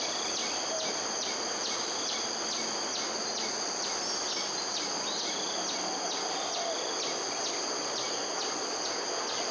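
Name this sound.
insects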